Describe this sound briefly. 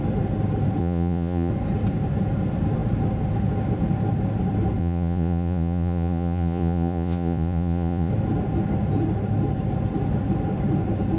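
Steady engine and airflow noise inside the cabin of a Boeing 777-300ER climbing after takeoff, heard at a window seat beside the wing: the GE90-115B turbofans running at climb power, a deep rush with a few steady tones on top.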